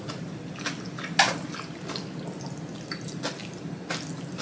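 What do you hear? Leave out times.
Close-up wet eating sounds from thick ramen noodles.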